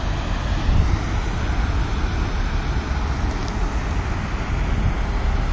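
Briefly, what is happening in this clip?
Steady outdoor rushing noise with a fluctuating low rumble.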